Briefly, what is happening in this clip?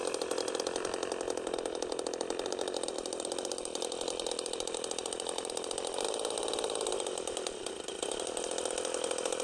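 Engine of an RC Staggerwing model biplane running at idle on the ground.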